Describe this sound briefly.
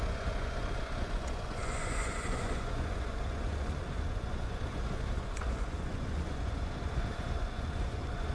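BMW R1300 GS Adventure's boxer-twin engine running steadily while riding at about 40 km/h, heard from the rider's seat as a constant low rumble mixed with wind noise on the helmet microphone.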